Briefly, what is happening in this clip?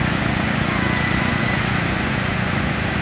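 Steady wash of sea breeze on the microphone and small waves breaking along the shore, with a faint, steady low hum underneath.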